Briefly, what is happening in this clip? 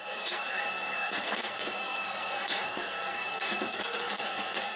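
Scattered clinks and knocks of steel tubing and hand tools being handled and set down on a concrete floor.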